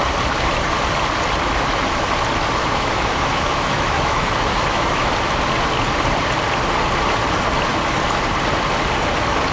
Berlin, Görlitzer Park - little artificial creek at bridge
little artificial creek in Görlitzer Park Berlin, near small bridge